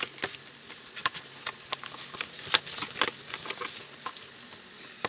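Soft, irregular taps and light rustles of a paper workbook being handled, with about a dozen short clicks spread unevenly.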